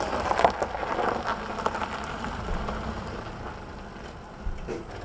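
Small Skoda hatchback's tyres crunching over a gravel driveway as the car rolls slowly, growing quieter as it slows to a stop.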